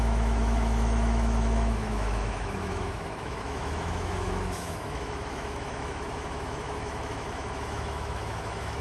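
Heavy diesel dump truck running while its hydraulic hoist tips the bed up. The engine runs loud and steady, then drops back about one and a half seconds in. A brief hiss comes near four and a half seconds in.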